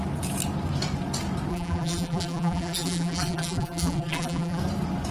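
Metal tongs, a ladle and chopsticks clinking and scraping against a shallow stainless steel pot and small dishes as a pot of rabokki is stirred and served, in many short irregular clinks. A steady low hum runs underneath.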